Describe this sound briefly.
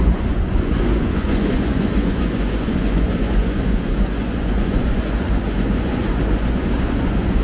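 Elevated subway train on the 7 line running over the steel el structure overhead: a loud, steady, mostly low-pitched noise throughout.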